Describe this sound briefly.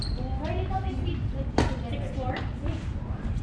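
Badminton rackets striking a shuttlecock, sharp cracks at irregular intervals throughout, with footfalls on the wooden court, echoing in a large sports hall. Voices talk in the background.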